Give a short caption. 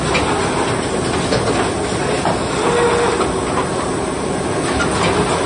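Automatic rigid box making line running.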